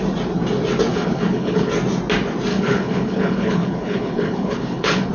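Chalk scratching and tapping faintly on a blackboard as words are written, with a sharper tap about two seconds in and a louder one near the end.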